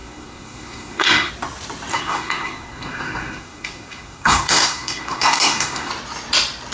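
Pliers gripping and prying the metal shield cover off a Kindle's circuit board to get at the processor: one sharp click about half a second in, then a run of small metal clicks and scrapes over the last few seconds.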